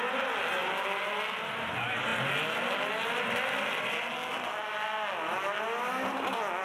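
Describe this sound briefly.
Volkswagen Beetle drag cars racing at full throttle, engines climbing in pitch and dropping sharply at each gear change, several times over.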